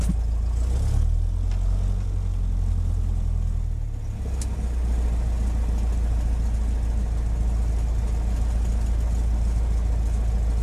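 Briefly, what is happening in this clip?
Single-engine piston light aircraft's engine and propeller droning steadily, heard from inside the cockpit.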